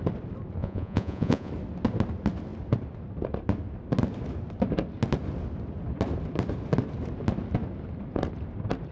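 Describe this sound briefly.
Aerial firework shells bursting in a fireworks display: many sharp bangs in quick, irregular succession, with a couple of brief lulls.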